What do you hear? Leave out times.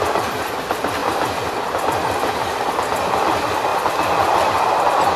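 Indian Railways express passenger coaches passing close by at speed: a loud, steady rumble with a rapid clatter of wheels on the rails.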